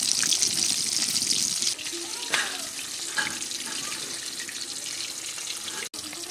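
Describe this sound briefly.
Batter-coated chicken pieces deep-frying in hot oil in a karai: a steady crackling sizzle of bubbling oil.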